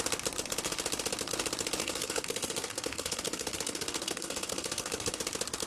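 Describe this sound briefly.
Prototype Racegun Halfblock Autococker paintball marker firing at a very high rate, shot on shot like a machine gun.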